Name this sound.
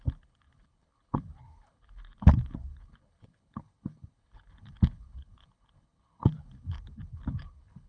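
pushups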